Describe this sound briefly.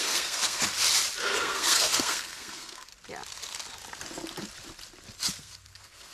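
Dry leaf litter and soil rustling and scraping under hands digging beside a rock.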